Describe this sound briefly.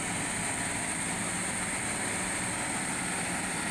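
Heavy diesel tanker trucks climbing a hill, their engines running under load with the pitch rising and falling, and motorcycles passing.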